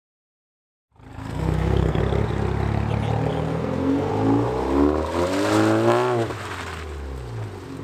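A SEAT Leon hatchback's engine starts sounding about a second in. Its revs climb steadily for several seconds, then drop back sharply near the end and run on lower and quieter.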